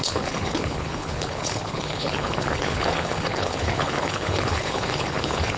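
Frog stew simmering in a metal pan over a wood fire: a faint steady bubbling with scattered small clicks.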